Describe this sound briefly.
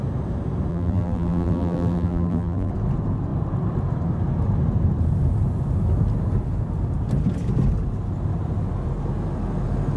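Car driving off from a standstill.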